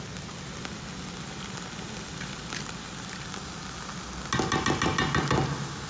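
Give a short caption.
Onions sizzling in a stainless steel pan as they are stirred, with garlic and ground spices being added.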